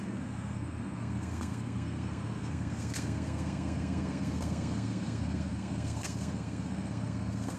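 Tennis balls struck by a racket about every three seconds, three sharp hits, with fainter knocks between them. Under them runs a steady low engine hum.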